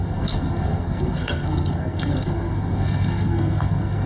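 Soup broth dripping and sloshing with wet squishing as a wooden spoon and fork work at a giant bakso meatball in its bowl, with a few sharp clicks of the utensils.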